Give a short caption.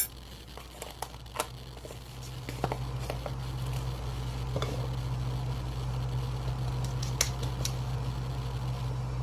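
Stainless steel sieve clinking and knocking against the rim of a glass mixing bowl while flour is sifted.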